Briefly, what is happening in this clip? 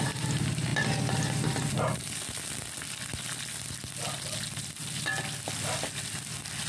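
Hot oil sizzling in a steel wok as sliced aromatics fry and are stirred, with scattered clicks of stirring.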